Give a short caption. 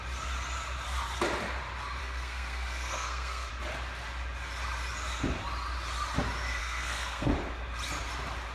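Team Durango DEX410 1/10-scale electric four-wheel-drive buggy running on an indoor clay track: a high motor whine that rises and falls with the throttle, tyre hiss, and a few sharp knocks.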